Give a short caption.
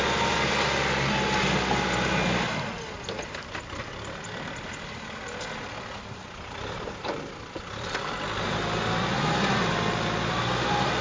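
Kubota M6040SU tractor's four-cylinder diesel engine labouring as it drags a loaded trailer through deep paddy mud.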